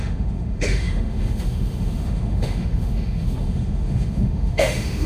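Steady low room rumble, with two short coughs: a light one about a second in and a louder one near the end.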